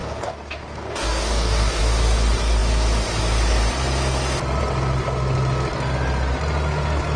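Wood-Mizer LT40 portable sawmill's engine idling steadily, a low hum with a hiss over it. The sound changes abruptly about half a second in and again about four and a half seconds in.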